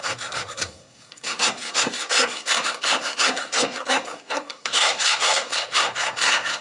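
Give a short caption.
Hand wire brush and scraper working rust, paint and body filler off the steel of a Series 1 Land Rover front grille panel, in rapid back-and-forth rasping strokes.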